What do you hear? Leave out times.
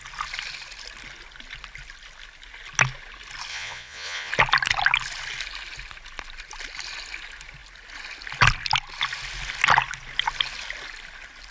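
Small choppy waves lapping and splashing against a camera held at the waterline.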